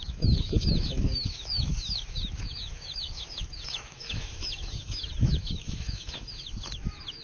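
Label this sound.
chick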